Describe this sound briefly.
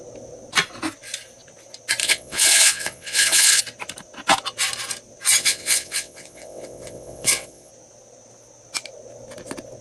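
Pressed eyeshadow being scraped out of a plastic palette with a plastic spatula and dropped into a glass dish of slime base: sharp clicks, taps and short scrapes of plastic on plastic and glass.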